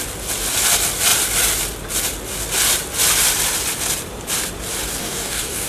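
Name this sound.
plastic bag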